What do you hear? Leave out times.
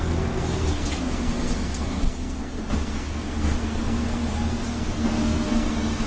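Nova LFS city bus heard from inside the cabin near the front as it drives off.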